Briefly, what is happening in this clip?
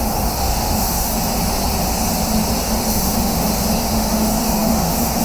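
Steady rushing air in an automotive spray booth: the booth's extraction fans with the hiss of a compressed-air spray gun laying primer on the car.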